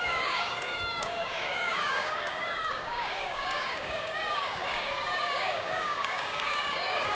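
Many short, overlapping squeaks from wheelchair tyres turning on a wooden basketball court, over a steady arena crowd hubbub, with a few light knocks.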